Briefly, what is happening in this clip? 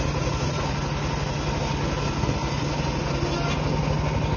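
Homemade bandsaw mill driven by a single-cylinder stationary diesel engine, running steadily while the band blade rips dry acacia wood into boards.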